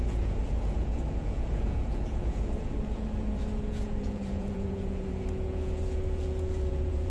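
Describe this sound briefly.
Inside a Solaris Urbino 8.9 LE city bus on the move: a steady low rumble of engine and road.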